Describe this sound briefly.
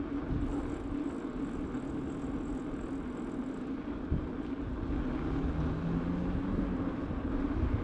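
Bicycle riding along an asphalt street: tyres rolling with a steady hum, and wind rumbling on the microphone in gusts.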